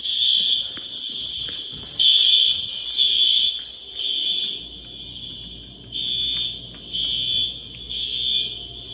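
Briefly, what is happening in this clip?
Fire alarm horn strobes of a school's fire alarm system sounding in alarm.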